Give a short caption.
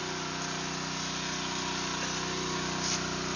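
Small engine running steadily at a constant speed, getting slowly a little louder.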